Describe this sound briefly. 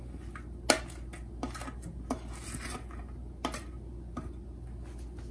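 Kitchen tongs clicking and scraping against a paper plate as chopped cooked chicken is pushed off into a pan of pasta: a handful of scattered sharp clicks.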